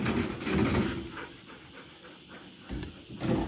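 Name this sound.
dog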